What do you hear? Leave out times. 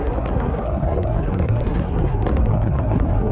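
Atlas V rocket's RD-180 first-stage engine in powered ascent.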